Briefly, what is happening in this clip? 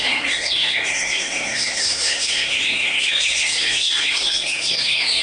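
Caged green leafbird (cucak hijau) singing a fast, continuous run of chirps and whistles, with other caged songbirds singing at the same time.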